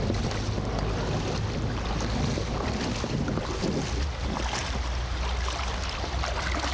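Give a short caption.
Shallow creek water rushing over a riffle and splashing around wading legs and a towed kayak, with scattered short splashes. Wind buffets the microphone throughout as a steady low rumble.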